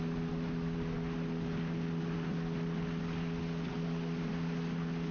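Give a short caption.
Outboard motor running at a steady cruising speed, pushing a wooden dugout canoe, with water rushing and spraying along the hull.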